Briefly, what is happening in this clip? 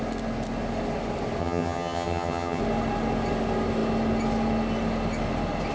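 Diesel engines of a pair of Norfolk Southern locomotives running light.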